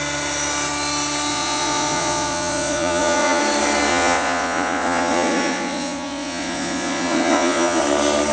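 Align T-Rex 700N nitro RC helicopter in flight: its two-stroke glow engine and rotor give a continuous high whine whose pitch slides up and down while the level swells, dips around the middle and rises again near the end.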